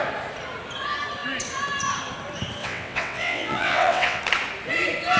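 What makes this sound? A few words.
basketball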